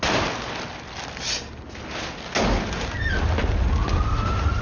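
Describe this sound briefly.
A couple of light clicks.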